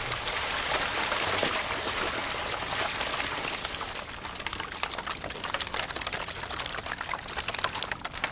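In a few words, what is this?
pouring water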